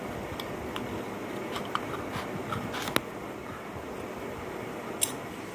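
Scissors cutting through thin card: a few short snips and clicks, the sharpest about three seconds in, over steady room hiss.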